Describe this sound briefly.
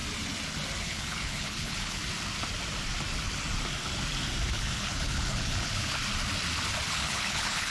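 Water splashing in a tiered courtyard fountain.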